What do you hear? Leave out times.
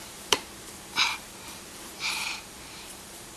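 Wooden peg-puzzle pieces clicking and clacking as a toddler handles them and knocks them against each other and the board: about nine sharp knocks at irregular intervals.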